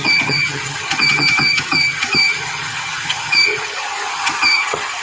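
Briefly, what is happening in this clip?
Essae SI-810PR receipt-printing scale's keypad beeping as its keys are pressed: about a dozen short, high beeps, some in quick runs of two or three.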